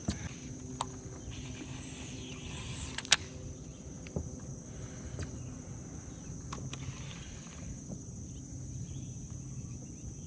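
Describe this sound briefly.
Steady high-pitched insect chorus, cricket-like, with a few sharp clicks and knocks scattered through it.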